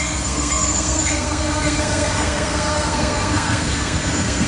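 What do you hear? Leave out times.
Freight diesel locomotives' air horn sounding a series of long blasts and several short ones for a grade crossing as the train approaches.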